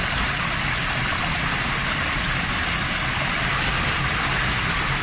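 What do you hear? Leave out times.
Rushing white water pouring out below a reservoir's overflowing spillway, a steady rushing noise.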